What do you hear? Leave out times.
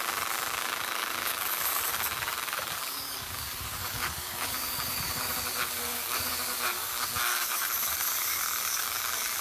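Handheld rotary tool running steadily with a high whine, its small bit working a white copper ring.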